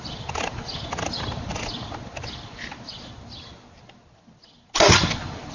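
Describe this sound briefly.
Sharp mechanical clicks from a Ryobi P317 18-volt cordless crown stapler being handled and worked.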